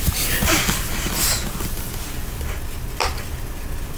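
Silicone crab-shaped pop-it fidget toy being pressed: a few faint, soft pops, then one sharp pop about three seconds in.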